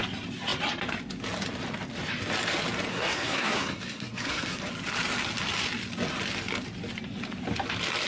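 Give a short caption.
Unpacking a mushroom grow kit by hand: the clear plastic bag of oyster-mushroom substrate crinkles and the cardboard box and leaflet rustle. The sounds come in irregular bursts with a few sharp clicks.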